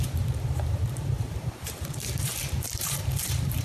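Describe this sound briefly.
Pomeranian puppies chewing and gnawing on a rubber ball and rope toy, with scattered soft crunching clicks.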